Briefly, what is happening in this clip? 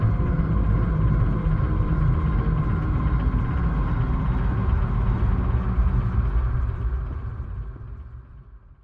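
Steady low rumbling drone from the closing soundtrack.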